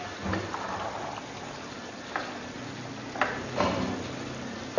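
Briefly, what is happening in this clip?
Thick red curry sauce simmering and sizzling in a frying pan, with a steady hiss.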